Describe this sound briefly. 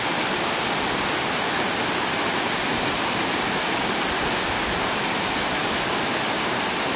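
Waterfall pouring steadily, a constant rush of falling water with no change in level.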